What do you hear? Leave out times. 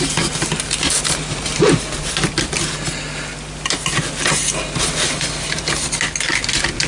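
Irregular sharp metallic clicks, taps and clinks of steel parts being handled while the roll pins and pump lever are worked at the pump end of a vintage Setra pump-up air rifle. A few of the taps are much louder than the rest.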